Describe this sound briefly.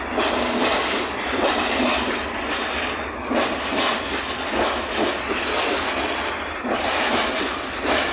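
Long freight train of open-top gondola wagons rolling past, wheels knocking over the rail joints in an uneven run of clacks.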